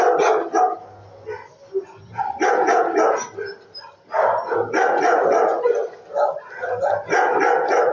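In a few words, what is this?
dog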